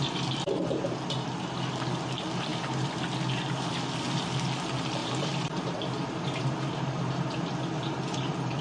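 Pieces of fish shallow-frying in hot oil in a carbon-steel wok: a steady sizzle, with a few taps and scrapes from chopsticks and a metal spatula turning them, the loudest about half a second in.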